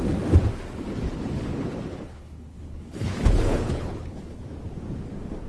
Soundscapes > Nature
WATRSurf-Gulf of Mexico Predawn Beach, calm surf 530AM QCF Gulf Shores Alabama Zoom H3VR
Gulf of Mexico Beach, Gulf Shores, Alabama, predawn. Waves, wind.
beach, field-recording, gulf, surf, waves, wind